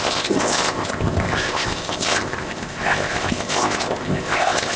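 Oars of an inflatable rowboat dipping and pulling through calm sea water, a splash with each stroke, roughly one stroke every second and a half.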